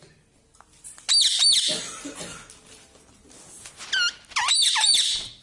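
Indian ringneck parakeet giving shrill squawks with sharp up-and-down pitch sweeps: a pair about a second in, then a cluster of several more around four to five seconds in.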